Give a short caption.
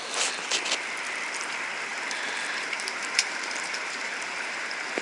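Water dripping and trickling from a lifted wire-mesh crayfish trap into a shallow stream, a steady patter of small drops.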